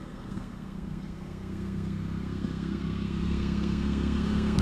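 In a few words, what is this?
vehicle engine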